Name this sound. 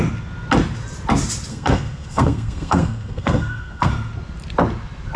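wood striking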